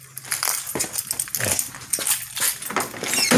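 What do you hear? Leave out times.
A bunch of keys jingling and clinking as it is handled, with a few sharper knocks among it.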